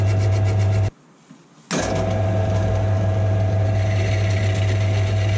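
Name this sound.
lathe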